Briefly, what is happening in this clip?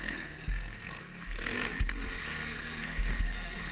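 Honda CRF450R's single-cylinder four-stroke motocross engine, revving up and down as the bike is ridden hard around a dirt track. Heard from a helmet-mounted camera.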